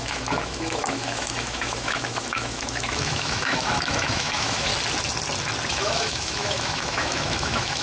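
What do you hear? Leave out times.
Beer-battered fish pieces sizzling and crackling as they deep-fry in a pan of hot oil, with frequent sharp pops and a few louder clinks of metal tongs against the pan.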